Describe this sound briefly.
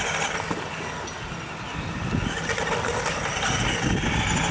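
Radio-controlled trucks driving on a dirt course.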